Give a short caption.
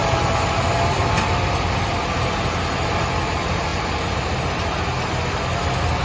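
John Deere 7430 tractor's six-cylinder diesel engine running steadily.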